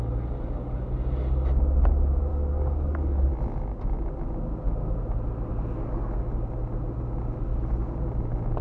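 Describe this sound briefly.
Car driving, heard from inside the cabin: a steady low rumble of engine and tyre road noise, with a few short knocks.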